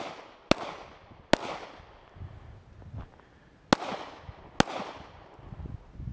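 Five pistol shots: three in quick succession, a pause of about two seconds, then two more, each with a short echo trailing off after it.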